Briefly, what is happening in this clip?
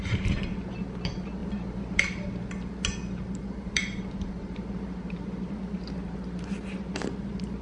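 Steel knife and fork clinking and scraping against a glass plate as an omelette is cut, in scattered clicks over a steady low hum.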